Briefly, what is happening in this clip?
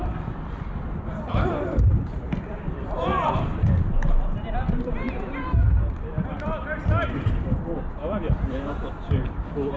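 Footballers shouting and calling to one another during a game on an artificial-turf pitch, with sharp thuds of the ball being kicked scattered throughout.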